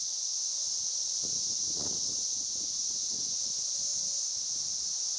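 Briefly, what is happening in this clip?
A dense chorus of Brood X 17-year periodical cicadas: a loud, steady, high-pitched drone.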